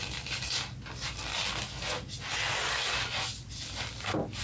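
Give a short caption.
Paper corn starch box tearing and crinkling as it is peeled away from a block of oven-baked cornstarch, in irregular bursts with short pauses and a few light clicks.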